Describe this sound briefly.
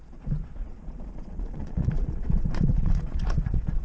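Trek Roscoe 6 hardtail mountain bike rattling and clattering as it is ridden over a wooden boardwalk and rough dirt trail, with many sharp irregular knocks, over a deep steady rumble of wind on the camera microphone.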